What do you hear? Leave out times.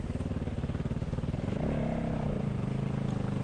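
Enduro motorcycle engine running under throttle.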